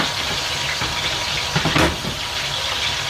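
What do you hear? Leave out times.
Chicken wings deep-frying in hot oil in a cast iron skillet: a steady sizzle.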